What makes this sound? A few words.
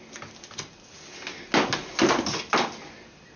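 power plug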